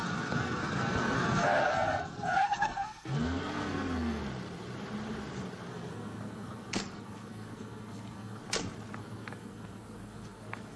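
Ambulance van pulling up and stopping, engine and tyres loud for about three and a half seconds before dropping away suddenly, followed by a low wavering tone. Later come two sharp clicks about two seconds apart.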